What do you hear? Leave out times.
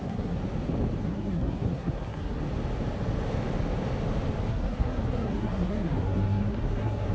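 Wind buffeting the microphone over the low rumble of the passing ferry Blue Star Naxos and the wash of water along its hull.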